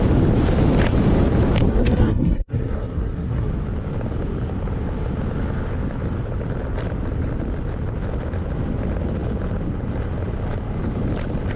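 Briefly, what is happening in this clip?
Wind buffeting the microphone with road and engine noise while riding a scooter.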